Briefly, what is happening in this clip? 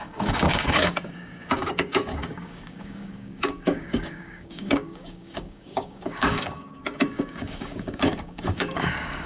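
Scattered clicks, knocks and rubbing from fingers working at the tight push-on wire connectors of a refrigerator compressor's start relay, with a few louder clatters.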